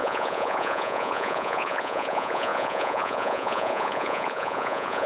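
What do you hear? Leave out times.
Aquarium water running and bubbling steadily, a dense crackle of small splashes and bubbles.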